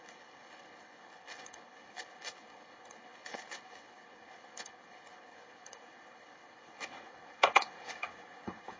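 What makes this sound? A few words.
computer mouse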